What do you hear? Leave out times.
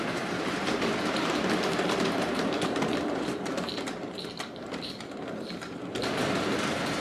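Gauge 1 tinplate Carette live-steam locomotive and tinplate coaches running round a tight circle of tinplate track, a steady dense clatter of wheels over the rails.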